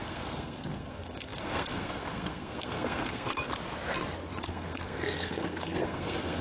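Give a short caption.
People eating close to the microphone: chewing, with chopsticks and a spoon clicking and scraping against ceramic bowls in irregular short clicks.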